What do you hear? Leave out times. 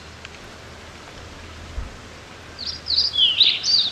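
A songbird singing in woodland.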